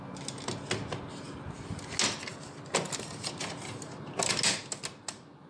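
Plastic clicks and knocks from the return-air grille of an LG ceiling cassette air conditioner being pushed shut and pressed into place by hand. There is one sharp knock about two seconds in, the loudest, and a quick cluster of clicks near five seconds, over a low steady hum.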